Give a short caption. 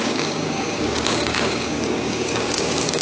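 Handheld kitchen gas torch running steadily as it flame-sears salmon nigiri (aburi).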